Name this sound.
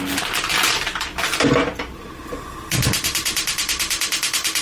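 plastic packaging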